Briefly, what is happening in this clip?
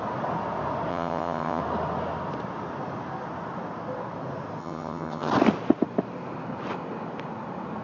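Steady road and traffic noise from a car driving along a city street.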